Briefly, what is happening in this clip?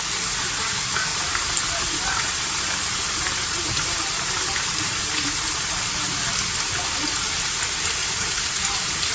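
Hot oil sizzling around flour-breaded chicken pieces deep-frying in a pan: a steady hiss with scattered small crackles and pops.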